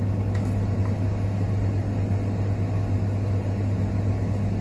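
Steady low fan hum with a faint click about half a second in.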